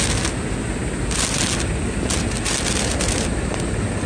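A 15 cm red colour sparkler fizzing and crackling in spells of sparks, at the start, about one and a half seconds in, and for about a second from just past two seconds, then dying down to a faint hiss as it burns out near the end.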